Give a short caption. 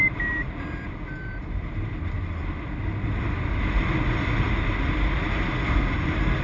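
Paraglider variometer beeping over a steady rush of wind on the microphone: spaced beeps that step up and down in pitch.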